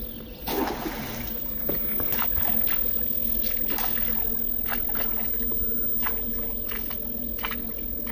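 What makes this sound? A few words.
splash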